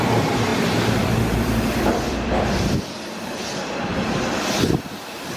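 JR Kyushu 305 series electric train braking to a halt in a subway station. Wheels and running gear rumble under a faint, falling motor whine, and the rumble stops suddenly about three seconds in as the train comes to rest. A short, sharp burst of noise follows near the end.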